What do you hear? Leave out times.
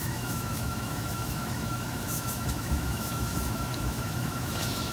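Steady low background hum and rumble with a thin constant high tone, and a few faint soft rustles.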